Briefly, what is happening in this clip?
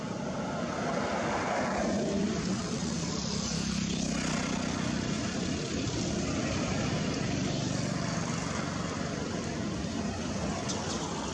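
A passing engine.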